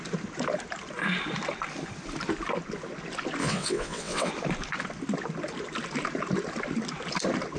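Handling noises as hooks are worked out of a landed fish's mouth: scattered light clicks and rustles, with one sharper click near the end.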